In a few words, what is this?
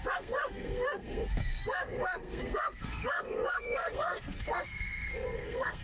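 dog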